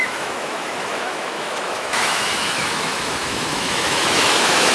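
Surf breaking on a sandy beach: a steady rush of noise that steps up suddenly about two seconds in and grows louder toward the end.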